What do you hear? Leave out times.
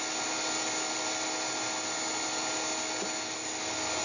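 Bee vacuum (a shop-vac-driven Everything Bee Vac) running steadily, an even motor hum.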